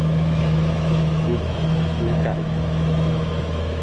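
Kubota DC-70 tracked combine harvester's diesel engine running steadily as the machine drives along a field track: a continuous even engine hum.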